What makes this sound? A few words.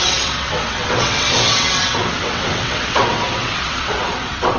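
hydraulic lift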